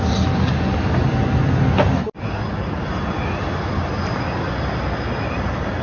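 Outdoor city street noise: a steady low rumble of traffic, broken by a brief dropout a little over two seconds in.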